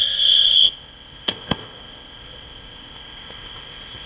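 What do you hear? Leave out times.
Weco Pyrosinfonie firework battery firing.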